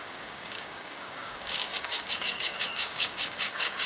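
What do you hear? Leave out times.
Hand socket ratchet clicking in three long, rapid runs as bolts are wound out of the alternator and water pump mounts of an LS V8, with a few sharp metal clinks of tools between the runs.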